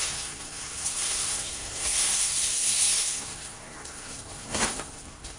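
Ground coffee sliding off a sheet of paper into a stainless steel cone filter: a hissing, pattering pour with paper rustling, loudest about one and a half to two and a half seconds in. A short tap near four and a half seconds in.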